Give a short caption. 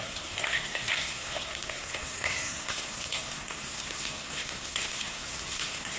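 Ground masala paste frying in hot mustard oil in a kadai: a steady sizzle scattered with many small pops and crackles.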